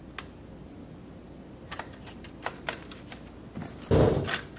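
Metal spatula clicking and scraping against a wire baking rack over a foil-lined tray: a few light taps, then a quicker run of clicks, and a louder thud about three and a half seconds in as a glazed chicken patty is turned over onto the rack.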